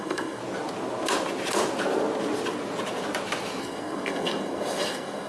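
Scattered small clicks and taps of pliers and hose fittings as the radiator overflow hose is connected, with two sharper clicks about a second and a half and one and a half seconds in.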